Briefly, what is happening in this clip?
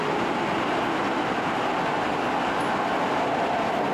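Cabin running noise of a Yokohama Municipal Subway Blue Line 4000-series train in a tunnel: a steady, loud rumble and rush of wheels on rail and air, even throughout.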